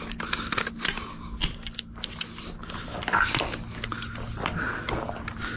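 Handling noise of a rifle and gear: scattered clicks and light crunching of steps on dry dirt, with two sharp clicks about a second in.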